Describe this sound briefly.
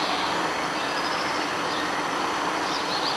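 Steady outdoor background noise with birds chirping now and then over it.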